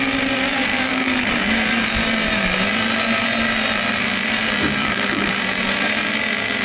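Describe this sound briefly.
Several radio-controlled model racing boats running at speed, their motors making a steady, high whine of several overlapping pitches that waver up and down.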